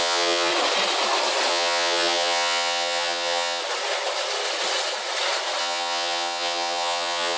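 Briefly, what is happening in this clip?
Kitchen tap running into a water-filled stainless steel sink, the stream splashing over an African grey parrot held under it: a steady hiss.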